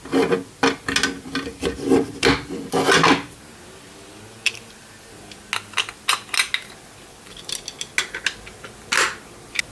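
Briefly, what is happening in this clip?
White plastic parts of a Wool Jeanie magnetic yarn holder clicking and knocking as they are handled and fitted together, a metal rod being pushed into a plastic sleeve among them.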